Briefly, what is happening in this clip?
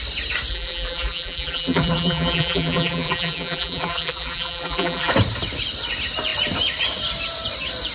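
Insects chirring steadily at a high pitch.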